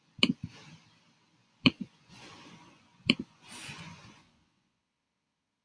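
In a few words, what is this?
computer clicks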